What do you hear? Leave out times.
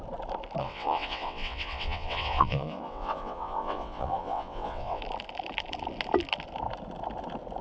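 Muffled underwater gurgling and sloshing picked up by a camera held under the water, with many scattered small clicks and knocks.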